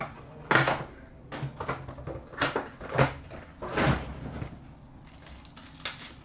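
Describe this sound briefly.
Hands opening a cardboard trading-card box and handling a foil card pack: intermittent rustling, scraping and crinkling.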